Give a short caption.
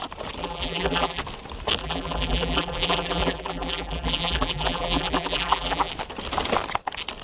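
Mountain bike riding fast over a dirt singletrack: tyres rumbling on the ground, with frequent knocks and rattles from the bike as it goes over bumps.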